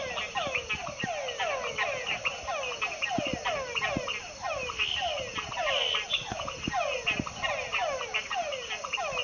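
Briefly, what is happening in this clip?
A dense night chorus of frogs, many short falling calls overlapping one another with no break.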